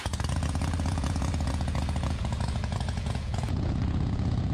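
Motorcycle engine running loud and steady while being ridden, a low exhaust drone with a fast, even pulse.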